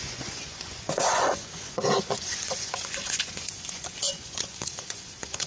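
Light clicks, clinks and knocks of things being handled, with two brief scratchy noises about one and two seconds in and a sharper click past four seconds.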